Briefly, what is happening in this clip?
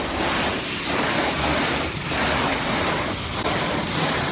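Automatic car wash spraying water and foam over the car, heard from inside the cabin.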